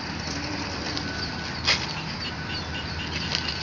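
A cast net being drawn in through still pond water, with a short splash about one and a half seconds in and another near the end. Faint bird chirps in the background.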